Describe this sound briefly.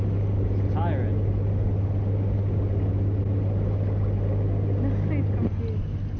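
Hot tub's pump motor running with a steady low hum under the churning of the jets.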